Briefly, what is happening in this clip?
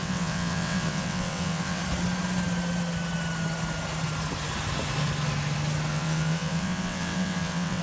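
Small vehicle's engine running steadily while towing loaded sleds over snow.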